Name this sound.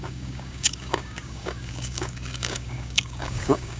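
rooster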